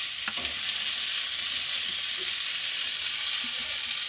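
Boiled amla (Indian gooseberry) pieces frying in hot mustard oil in a metal kadhai, a steady sizzle, with a brief knock against the pan near the end.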